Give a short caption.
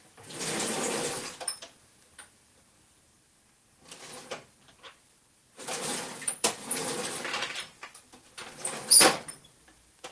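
Metal shop drawers sliding open and shut.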